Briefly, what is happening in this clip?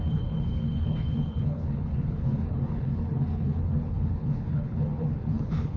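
MARTA rapid-transit rail car heard from inside while running: a steady low rumble.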